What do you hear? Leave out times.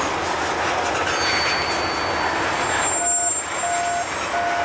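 Freight railroad cars rolling along the track, a steady rushing rumble.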